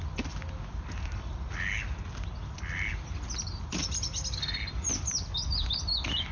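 Birds calling: a few short, soft calls, then about four seconds in a quick run of high chirping notes from a small songbird. A few sharp clicks and a low rumble of wind lie underneath.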